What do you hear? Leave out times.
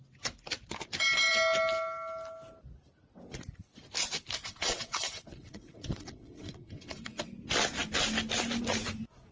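Clear, bubbly jelly slime being pressed and folded by hand, making clusters of sharp crackling pops and squelching clicks as trapped air bubbles burst.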